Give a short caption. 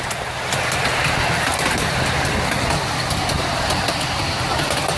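Miniature ride-on train rolling along its track: a steady rumble of the cars' wheels on the rails.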